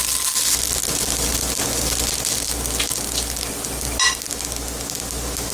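Cooked rice sizzling and crackling as it is spooned into a hot, dry nonstick frying pan, the sizzle fading as the rice settles, with a metal spoon scraping and tapping. A sharp clink of the spoon a little past three and a half seconds in.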